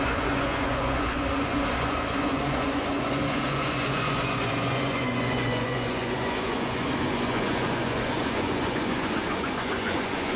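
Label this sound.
freight train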